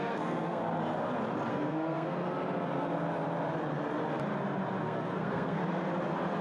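Engines of several 2-litre banger racing cars revving together as the pack races, a dense mix of engine notes rising and falling.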